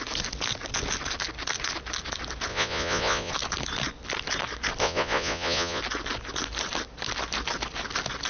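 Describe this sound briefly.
Two guinea pigs chewing and tearing crisp lettuce leaves right at the microphone: a dense, irregular run of small crunches and leaf tearing.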